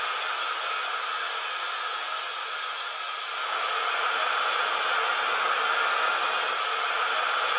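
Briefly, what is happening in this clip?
Steady steam hiss from a model steam locomotive's DCC sound decoder, played through its small speaker in the tender.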